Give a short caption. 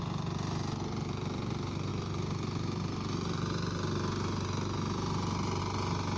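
Two-wheel hand tractor's engine running steadily at an even pitch as the machine works through a flooded rice paddy.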